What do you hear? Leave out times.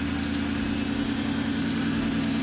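Chrysler 300C's Hemi V8 idling steadily, its note shifting slightly a couple of times.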